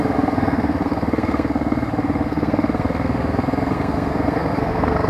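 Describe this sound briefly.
Enduro motorcycle engine running continuously while riding a dirt trail, its pitch shifting with the throttle.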